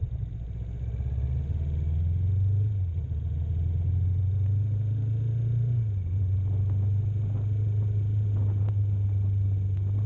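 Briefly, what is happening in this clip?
1981 Yamaha XS400 parallel-twin motorcycle engine under way.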